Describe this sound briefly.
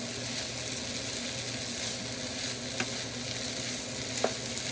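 Chopped bopis sizzling steadily in a frying pan as a wooden spatula stirs it.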